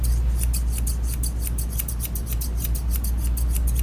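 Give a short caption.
Grooming shears snipping through a Bichon puppy's head fur in quick runs of crisp snips, with short pauses between runs, over a steady low hum.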